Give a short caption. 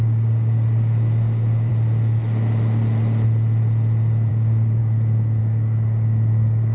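Light aircraft's engine and two-bladed propeller running steadily in level flight: a constant low drone.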